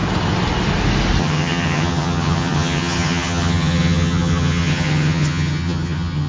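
Motor vehicle engine hum, low and steady, swelling about three and a half seconds in and fading away toward the end, like a vehicle passing.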